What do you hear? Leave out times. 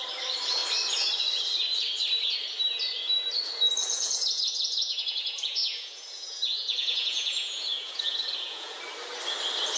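Several songbirds singing and chirping at once, a dense mixed chorus of high, quick notes and trills that keeps on without a break.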